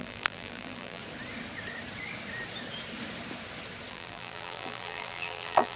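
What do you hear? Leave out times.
A steady trickle of running water, with a kitchen knife cutting beef tripe on a wooden cutting board.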